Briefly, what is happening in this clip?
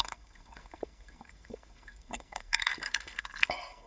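Close-miked chewing of a mouthful of sauced fried chicken and rice.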